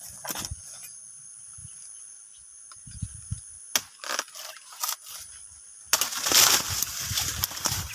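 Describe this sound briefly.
A bolo knife chopping at a banana plant's stalk: a few sharp chops.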